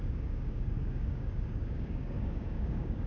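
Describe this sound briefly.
Tecnam light aircraft's piston engine and propeller running steadily in flight, with rushing airflow, as heard from inside the cockpit: a constant deep drone.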